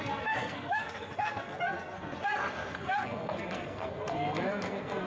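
Horse hooves clopping on stone paving as a horse-drawn carriage passes, over crowd chatter. Through the first half there is a run of about seven short, evenly spaced high calls, a little under half a second apart.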